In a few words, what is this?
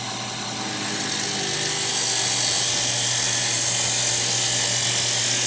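drill press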